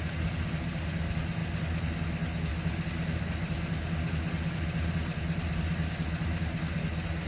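A steady low engine hum, like a motor idling, with no change in level.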